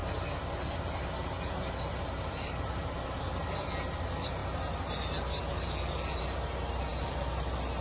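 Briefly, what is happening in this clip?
Truck engine idling steadily, a constant low rumble, with indistinct voices over it.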